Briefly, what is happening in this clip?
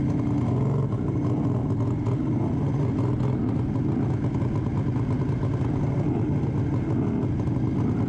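Racing lawn mower engine running hard, heard from onboard.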